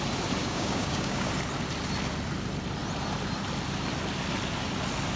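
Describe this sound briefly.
Sea waves washing and breaking over shoreline rocks, with wind on the microphone and a faint low steady hum underneath.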